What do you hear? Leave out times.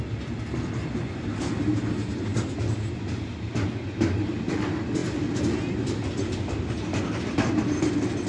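Freight wagons of a container train rolling past at close range.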